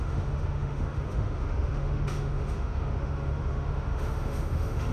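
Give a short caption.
Double-decker bus running, heard from on board.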